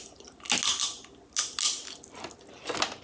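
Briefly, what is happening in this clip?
Someone eating crab legs up close: chewing and biting, with irregular sharp clicks and cracks as the shell is bitten and broken.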